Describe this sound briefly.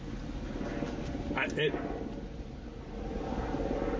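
Steady low rumble and hum inside a parked car's cabin.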